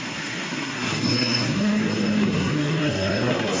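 A pickup truck's engine running close by, a steady low hum that grows louder about a second in.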